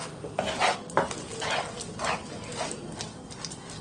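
Wooden spatula stirring and scraping sticky caramel with chopped almonds and cashews around a pan: short, irregular scraping strokes, about two a second.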